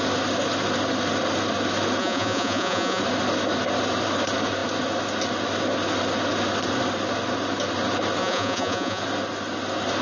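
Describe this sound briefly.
Beef frying in a pan on a gas stove.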